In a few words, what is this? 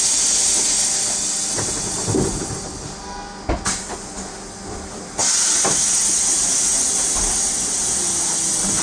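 bus air system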